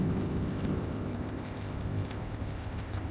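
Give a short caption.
Steady low rumble of road traffic.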